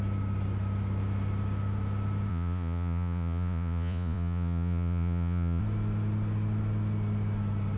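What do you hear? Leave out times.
Hino 500 truck's diesel engine running steadily on the road.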